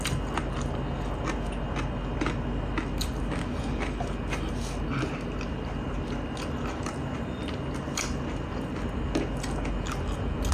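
Close-up chewing and mouth sounds of a person eating rice and curry by hand, with irregular short clicks and smacks, and fingers mixing rice on a steel plate.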